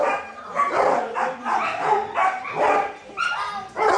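Dogs in shelter kennel runs barking repeatedly, about two barks a second, the barks coming one after another with little pause.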